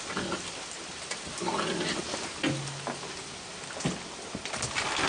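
Steady rain falling, with scattered clicks and knocks from a crowd of raccoons feeding on a wooden deck, and a louder rustling near the end.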